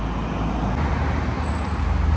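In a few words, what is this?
ambient noise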